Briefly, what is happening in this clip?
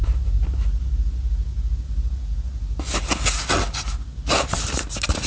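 A cardboard product box handled and turned over in the hands.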